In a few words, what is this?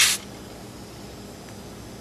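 airbrush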